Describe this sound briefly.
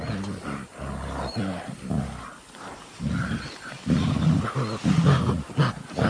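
Gorilla vocalising.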